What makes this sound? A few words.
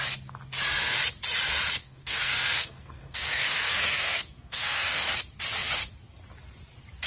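spray gun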